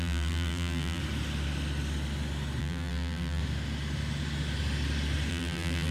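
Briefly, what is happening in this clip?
Steady low engine drone with a few held low tones.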